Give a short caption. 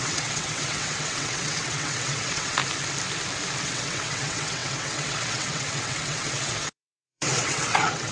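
Brinjal and capsicum pieces frying in hot oil in a non-stick pan: a steady sizzling hiss.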